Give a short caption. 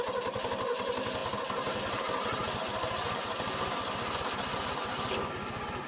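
Satoh S650G tractor's Mazda 1.0-litre four-cylinder gasoline engine running.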